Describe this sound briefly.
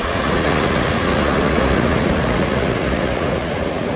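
Ocean surf breaking and washing in.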